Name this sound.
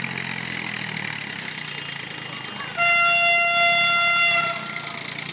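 train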